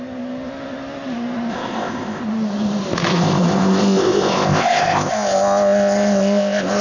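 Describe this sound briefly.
Rally car engines at high revs on a loose gravel stage, one car after another, their pitch rising and falling with the throttle as the cars slide through corners.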